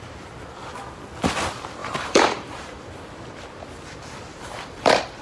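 Baseball popping into a leather glove twice, two sharp smacks about three seconds apart, with a softer knock just before the first.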